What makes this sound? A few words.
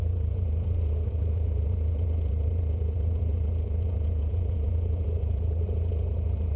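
aircraft engine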